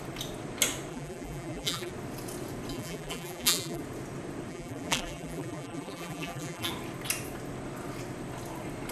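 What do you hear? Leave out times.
Close-up sounds of a person eating crispy seasoned fried chicken: irregular sharp crunches and bites, with softer chewing in between.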